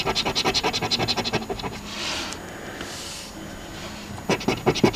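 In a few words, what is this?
scratch ticket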